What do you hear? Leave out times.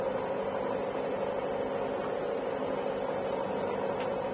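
Diesel engine of a JCB 3DX backhoe loader running steadily under load while the backhoe works, with a tractor's diesel engine alongside and a few faint knocks.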